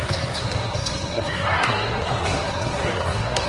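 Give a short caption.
Basketball game on a hardwood court: ball bouncing, sneakers squeaking and players and spectators calling out.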